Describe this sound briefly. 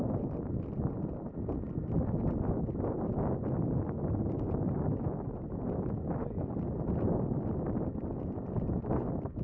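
Wind buffeting the microphone during a bicycle ride on an asphalt path, with steady rolling noise and frequent small rattles and clicks from the bike.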